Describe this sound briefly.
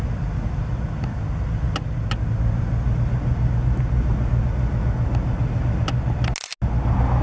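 Diesel switcher locomotive's engine running steadily as it creeps forward pulling a string of gondolas.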